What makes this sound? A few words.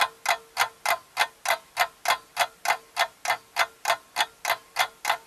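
ticking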